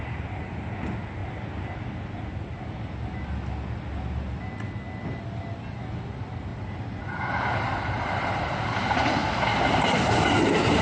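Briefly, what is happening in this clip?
An electric commuter train on the Joban Line runs past close by, with wheels clicking over the rail joints and a steady whine from the train.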